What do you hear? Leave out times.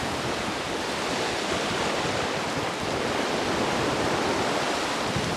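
Surf and breaking waves rushing steadily, with wind buffeting the microphone.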